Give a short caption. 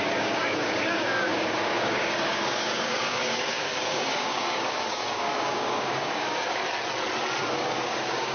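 Engines of a field of thunder stock race cars running on a dirt oval track, a steady, continuous loud sound that does not let up.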